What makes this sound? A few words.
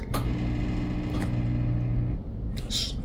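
air pump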